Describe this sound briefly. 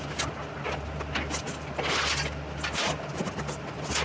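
Cardboard boxes, packaging and construction scraps rustling and clattering as they are handled and tossed out of a pickup bed, in irregular knocks.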